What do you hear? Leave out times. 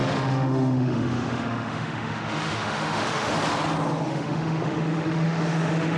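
Several cars passing one after another, each swelling and fading away.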